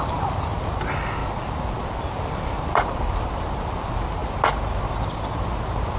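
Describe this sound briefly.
Five sharp knocks of a priest striking a freshly caught trout on the head to dispatch it.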